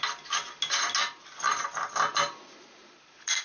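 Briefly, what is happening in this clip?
Irregular metallic clinks and clanks of a hand tool and parts against a Briggs & Stratton Quantum mower engine as its flywheel is pried up and lifted off the crankshaft. Some strikes ring briefly.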